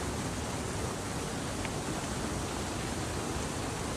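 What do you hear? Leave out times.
Waterfall pouring over rock ledges into a shallow pool: a steady rush of falling and splashing water.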